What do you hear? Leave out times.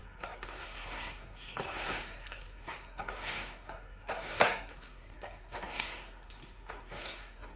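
Roller blind being pulled down over a window, its mechanism giving a series of irregular rattles and scrapes.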